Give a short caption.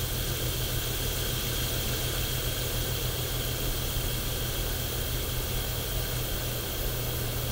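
A steady low mechanical hum with no distinct knocks or clicks.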